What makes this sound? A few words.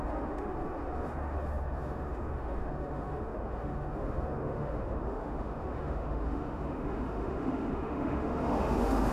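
aircraft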